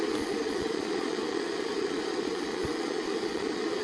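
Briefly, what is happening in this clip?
Steady, even whooshing background noise, as from a running fan or air conditioner, with a few faint ticks. A faint low hum joins in late on.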